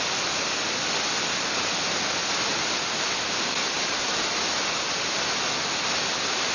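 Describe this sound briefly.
Double waterfall, two falls plunging into a rocky pool with water rushing over boulders below: a steady, unbroken rush of falling water.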